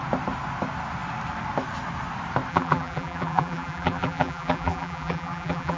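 Stylus writing on the glass of an interactive touchscreen whiteboard: faint, irregular light taps and scratches, a few a second, as each letter is drawn.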